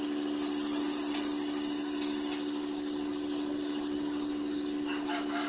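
Gas-heated cotton candy machine running: the spinner head's motor gives a steady hum over an even hiss. Two faint ticks come about a second and a half and one and a half seconds in.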